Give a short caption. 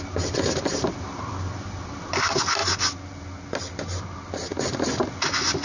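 Paintbrush scrubbing oil paint, in bursts of quick short strokes separated by brief pauses.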